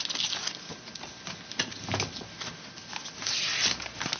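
Paper being handled as sealed bid envelopes are opened: rustling and small clicks, with a burst of louder rustling near the end and a brief low sound about two seconds in.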